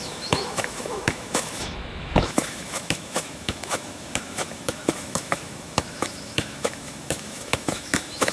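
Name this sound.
football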